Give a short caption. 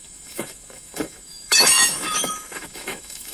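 Scattered clinks and knocks of steel tools and stone being worked by hand.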